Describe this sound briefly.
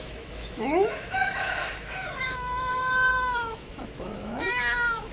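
Calico cat meowing for food.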